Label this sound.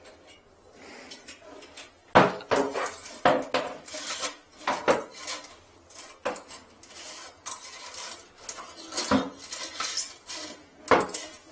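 toilet retrieval tool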